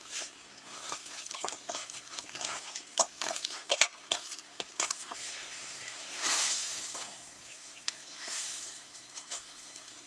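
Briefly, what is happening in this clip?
Raw chicken leg pieces being handled and rubbed with spice in a steel bowl, with clicks and knocks against the metal.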